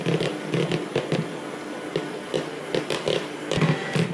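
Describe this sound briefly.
Electric hand mixer with twin beaters running in a bowl of thick, fridge-cold pastry cream: a steady motor hum with the beaters scraping and clattering against the bowl as the cream is beaten smooth.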